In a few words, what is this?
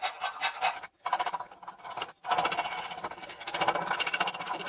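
file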